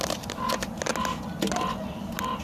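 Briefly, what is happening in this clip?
Scattered light clicks and taps of fingers working a plastic reverse-cable lock fitting loose from its housing, over a steady low background hum.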